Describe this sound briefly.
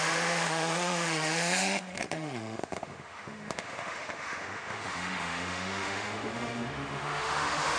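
Mitsubishi Lancer Evolution rally car's turbocharged four-cylinder engine revving hard through a run. The pitch holds high.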